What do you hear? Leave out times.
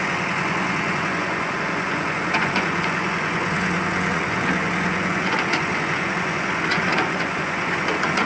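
JCB backhoe loader's diesel engine running steadily while the bucket works a pile of earth and rubble, with a few brief clatters scattered through.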